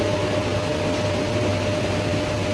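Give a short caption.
Steady low mechanical hum of indoor room noise.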